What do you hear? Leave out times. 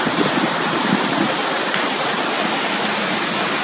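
Steady outdoor background hiss, like wind or distant ambient noise.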